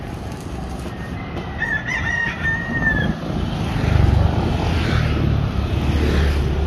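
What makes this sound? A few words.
rooster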